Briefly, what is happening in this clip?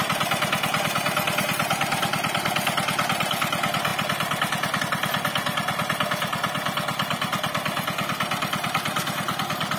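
Single-cylinder Changfa diesel engine of a bhutbhuti motor van running steadily, with a fast, even chug of firing pulses.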